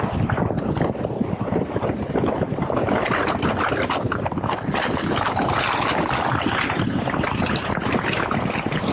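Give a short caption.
KTM 1290 Super Adventure S, a large V-twin adventure motorcycle, running on the road, with its engine and wind rushing over the microphone making a steady, rough noise.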